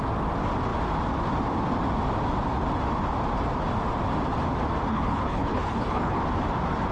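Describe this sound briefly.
Steady road noise of a car driving at a constant pace: tyre and engine noise without change, with a faint steady high tone above it.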